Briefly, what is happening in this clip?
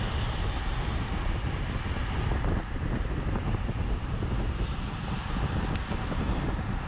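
Loud, steady wind buffeting the microphone of a camera carried on a racing road bicycle at speed, a rushing roar heaviest in the low end.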